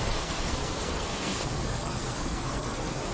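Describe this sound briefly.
Campfire crackling and hissing.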